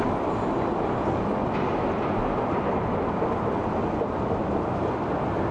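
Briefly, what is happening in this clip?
Moscow Metro machinery running with a steady, unbroken rumble.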